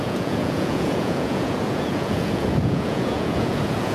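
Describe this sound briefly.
Heavy storm surf breaking and surging over the beach and seafront in a tidal surge, a steady roar of water. Wind buffets the microphone throughout.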